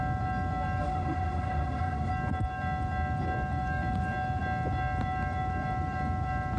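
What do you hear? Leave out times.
Railroad grade-crossing warning bell ringing steadily over the low rumble of a train.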